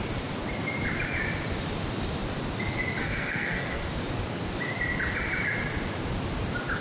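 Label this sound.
bird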